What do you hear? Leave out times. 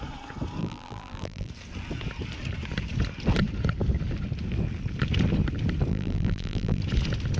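Mountain bike riding down a rough dirt downhill trail: wind buffeting the microphone over tyre rumble, with scattered rattles and knocks from the bike over bumps.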